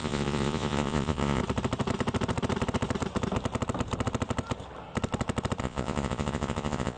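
Paintball marker firing a rapid, evenly spaced string of shots, about a dozen a second, with a brief break about four and a half seconds in.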